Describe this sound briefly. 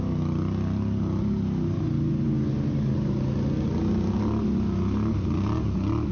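Vehicle engine running steadily throughout, a loud continuous drone whose pitch shifts only slightly.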